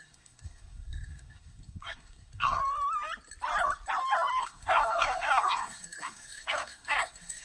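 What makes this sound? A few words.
dog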